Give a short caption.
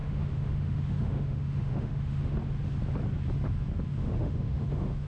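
Motorboat engine running at a steady pitch under heavy wind buffeting on the microphone, with rushing water.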